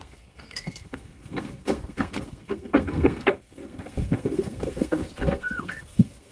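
A pen of sheep jostling and shuffling on straw, with irregular knocks and rattles against the metal hurdles.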